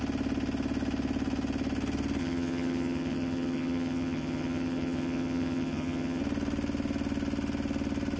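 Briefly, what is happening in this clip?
Small engine driving the water pump that forces water down the drill pipe for jetting a well, running steadily.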